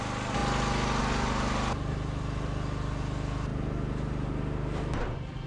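An engine runs steadily, its hum shifting abruptly a few times. A couple of sharp knocks come near the end.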